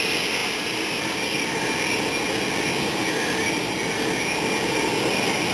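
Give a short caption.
Large industrial woodworking machine running with a steady mechanical noise, its beam travelling over the wooden boards on the table.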